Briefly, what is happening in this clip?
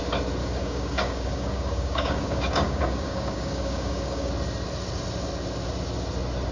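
Kobelco SK200-10 hydraulic excavator's diesel engine running steadily at moderate throttle while it digs out small eucalyptus stumps.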